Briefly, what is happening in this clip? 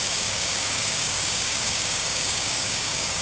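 Water pouring over a dam as a waterfall: a steady, unbroken rush.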